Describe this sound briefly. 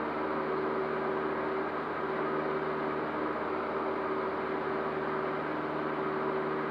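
Cessna 152's four-cylinder Lycoming engine and propeller droning steadily inside the cockpit: a few steady low tones over an even rushing noise, with no change in power.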